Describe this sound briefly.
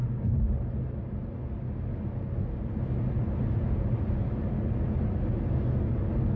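Steady low road and engine rumble heard inside a car cruising at highway speed.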